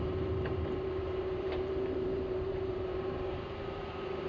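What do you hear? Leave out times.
Cat 304 mini excavator's diesel engine running steadily under load as it digs a trench, with scattered clanks and knocks from the bucket and linkage working in the soil.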